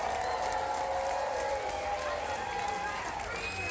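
Audience cheering and applauding, many voices whooping and shouting over clapping.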